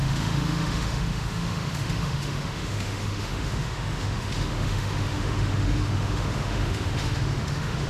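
Steady rain falling on a wet city street, with a low rumble of traffic on the wet road.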